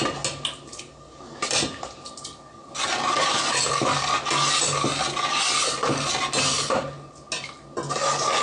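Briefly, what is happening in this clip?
A metal spoon stirring lentil curry in a stainless-steel pot, scraping and clinking against the pot's sides in several bouts with short pauses. A faint steady hum runs underneath.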